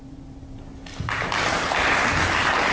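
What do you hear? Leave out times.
A last low note of the wind quintet fades away.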